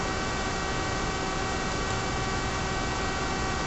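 Steady electrical mains hum and hiss, with several faint steady tones; no speech.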